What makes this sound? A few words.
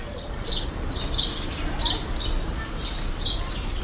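bird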